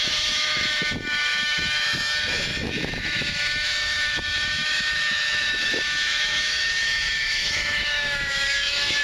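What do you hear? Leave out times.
Thunder Tiger 30 nitro RC helicopter in flight: its small two-stroke glow engine and rotors give a steady high whine. The pitch dips and rises a few times as it manoeuvres.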